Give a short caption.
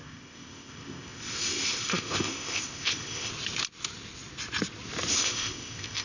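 Rustling and scattered small clicks of handling noise close to the microphone.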